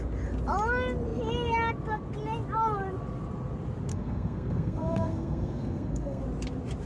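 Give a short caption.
Steady road noise inside a moving car.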